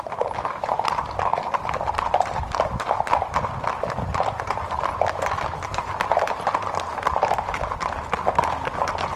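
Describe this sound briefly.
Hooves of several horses on the move: a dense, irregular run of hoofbeats.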